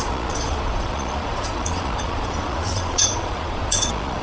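A steel spoon clinks lightly against a glass bowl and a steel pot as sugar is spooned into milk, with two sharper clinks about three and four seconds in. A low, steady hum runs underneath.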